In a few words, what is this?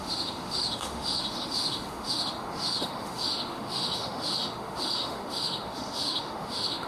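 bird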